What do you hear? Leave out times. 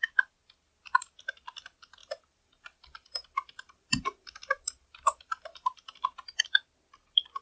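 Computer keyboard typing.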